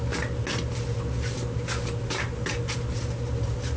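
Tarot cards being shuffled by hand: an irregular string of quick papery slaps and clicks, the sharpest right at the start and again about two-thirds of a second in, over a steady low room hum.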